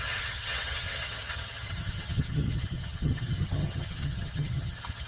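Raw beef sizzling on a hot grill pan. The sizzle starts suddenly as the meat goes down and holds as a steady hiss. A few low knocks come in the middle.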